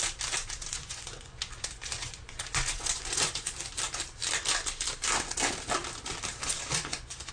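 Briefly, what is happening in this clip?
Foil trading-card pack wrapper crinkling and tearing as gloved hands rip it open: a run of irregular crackles.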